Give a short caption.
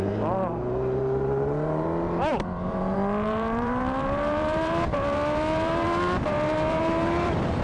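Supercharged 998 cc inline-four of a 2016 Kawasaki Ninja H2 with a Competition Werkes exhaust, accelerating hard from a stop. Its note climbs in pitch through the gears.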